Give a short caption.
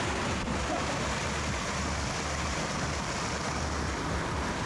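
Loud, steady rush of flowing water, like a river cascade or waterfall close by.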